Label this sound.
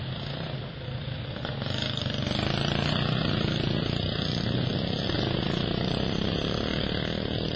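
lawn mower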